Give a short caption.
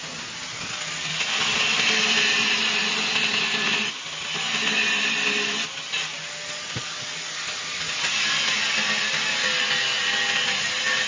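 Angle grinder cutting metal.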